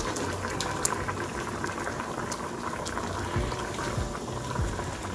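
Pot of meat curry boiling on the stove, its liquid bubbling steadily with a constant patter of small pops.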